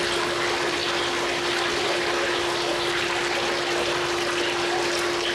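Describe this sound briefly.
Steady splashing and trickling of water from a pool fountain spilling into the pool, with a steady hum beneath it.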